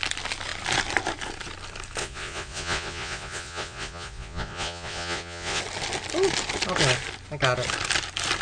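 Plastic bubble packaging crinkling and crackling as it is pulled apart and handled, in a continuous irregular rustle.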